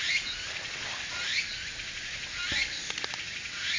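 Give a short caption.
Wood burning in a small wood-gas camp stove, crackling with scattered sharp pops.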